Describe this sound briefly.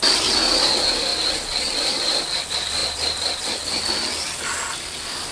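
Garden hose spray nozzle switched on suddenly, water hissing as the jet hits the side of a camper.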